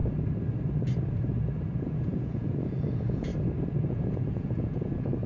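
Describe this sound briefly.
Steady low rumble of a car driving at road speed, heard from inside the cabin.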